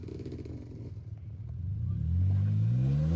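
A vehicle engine running at low revs with a fast, even pulsing, then revving up from about halfway through, rising in pitch and getting louder.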